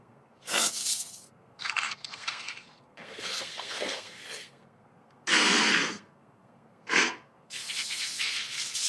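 A hand file rasping across steel in about five separate strokes, each under a second long, with quiet gaps between. About seven and a half seconds in, a longer continuous scraping hiss begins.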